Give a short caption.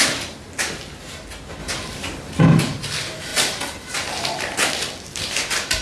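Wooden knocks and clatter from a long wooden board being picked up and handled.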